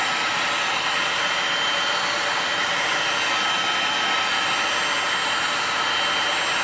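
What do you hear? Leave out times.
Electric heat gun running: its fan blows steadily with a steady whine.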